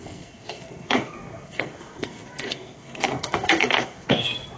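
Plastic clicks and knocks from a Symphony air cooler's cooling-pad side panel as it is pushed and fitted back into the cooler body. There are scattered single clicks, then a quick rattling cluster about three and a half to four seconds in.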